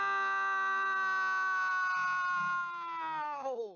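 Football commentator's long, held goal shout: one loud sustained note at a steady pitch that sags and falls away just before the end.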